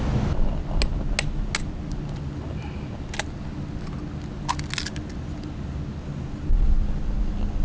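Dry instant ramen block crackling and snapping in short clicks as it is pressed down into a pot of simmering soup, over a steady low rumble that grows louder about six seconds in.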